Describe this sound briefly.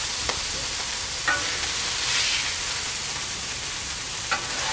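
Diced chicken and stir-fry vegetables sizzling on a Blackstone flat-top gas griddle.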